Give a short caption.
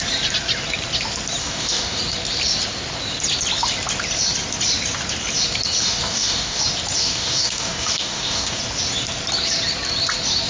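Light rain falling into a shallow puddle, with scattered drops plinking on the water, and small birds chirping in short repeated bursts in the background.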